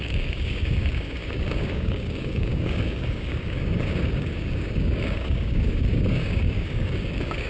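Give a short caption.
Wind rushing over a helmet-mounted microphone, mixed with a dog scooter's tyres rolling over a gravel trail at speed behind a pair of huskies.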